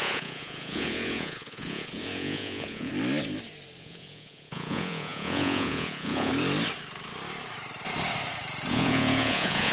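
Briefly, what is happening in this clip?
Aprilia RX 125 motorcycle's single-cylinder engine revving up and falling back again and again as the bike is picked slowly over rough off-road obstacles.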